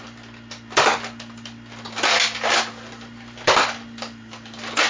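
Nerf Modulus Recon MK II spring blaster firing foam darts: two sharp shots, about a second in and near four seconds. Each shot is followed by a double clack as the slide is pulled back and pushed forward to prime it again.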